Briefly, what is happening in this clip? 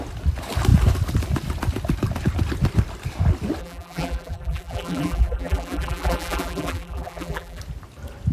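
Saint Bernard wading and splashing in a shallow pond, water sloshing and slapping irregularly around its legs and body.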